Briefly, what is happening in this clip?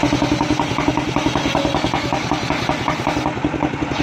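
Engine-driven mobile circular sawmill running steadily while its large blade rips waru logs lengthwise.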